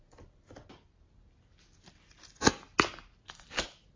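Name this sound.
clay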